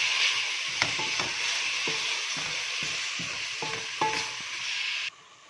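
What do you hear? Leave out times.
Chicken pieces sizzling in hot oil in a metal pot while a spatula stirs them, scraping and knocking against the pot.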